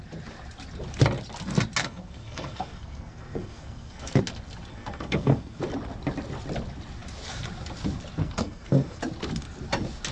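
Irregular knocks and thumps aboard a small fishing boat over a steady low rumble of wind on the microphone.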